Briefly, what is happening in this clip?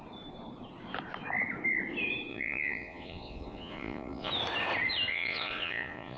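Woodland birds chirping and singing on and off, over a low outdoor murmur.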